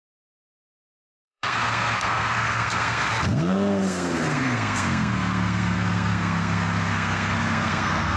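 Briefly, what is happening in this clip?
Lamborghini Huracán's V10 starting: a quick flare up to high revs that settles into a steady idle.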